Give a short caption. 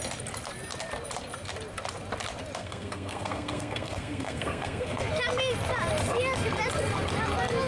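A machine runs with a steady low drone and fast ticking.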